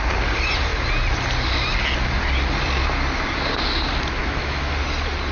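Birds chirping in short, scattered calls over a steady low rumble, with one sharp click a little under four seconds in.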